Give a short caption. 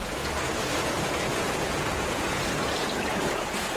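Ocean surf: waves breaking and washing in.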